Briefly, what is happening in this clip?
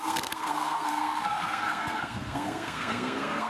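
BMW E36 drift cars sliding sideways with their engines revving up and down and the tyres squealing.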